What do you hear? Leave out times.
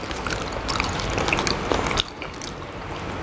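A person chewing and eating, with irregular small clicks and smacks of the mouth and food.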